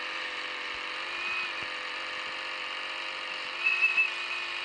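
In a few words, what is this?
RC loader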